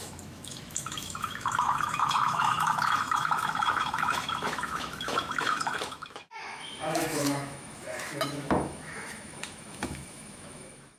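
Coconut water trickling from a cracked coconut into a glass tumbler: a steady splashing pour lasting about five seconds. After a brief break come handling clatter and two sharp knocks as the coconut is split into halves.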